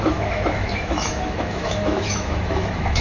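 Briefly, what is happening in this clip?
A few sharp crunches from someone biting and chewing a crispy tumpi cracker, a fried mung-bean fritter chip, over a steady low rumble.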